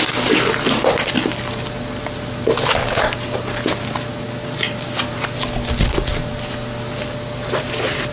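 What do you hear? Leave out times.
Hands kneading, stretching and folding a fluffy slime with eyeshadow mixed in, giving sticky crackles and clicks.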